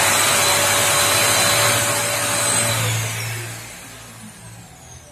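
Yokiji KS-01-150-50 brushless electric random orbital sander running free, with a Kärcher vacuum drawing air through the long extraction hose attached to it: a steady rushing noise with a faint steady whine. A little over halfway through it is switched off and winds down over about a second.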